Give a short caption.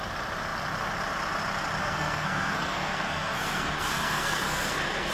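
Kia Bongo III 4x4 double cab's diesel engine idling steadily.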